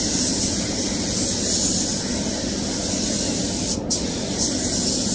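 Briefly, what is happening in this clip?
Steady air noise of a paint spray booth's ventilation.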